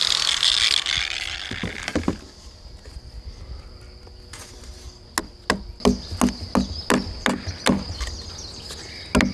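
An angle grinder winding down after being switched off, its whine falling away. A few seconds later a wooden mallet strikes a chisel cutting into oak, in a steady run of about three blows a second, with a brief pause and more blows near the end.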